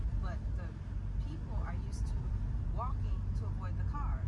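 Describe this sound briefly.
Steady engine and road rumble inside the cabin of a van on the move, with a voice talking over it.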